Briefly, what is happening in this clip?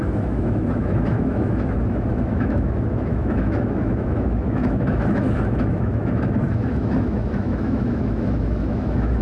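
Inside the driver's cab of a ČD class 363 electric locomotive running at speed: a steady rumble of the wheels and running gear with whining tones from the electrical equipment.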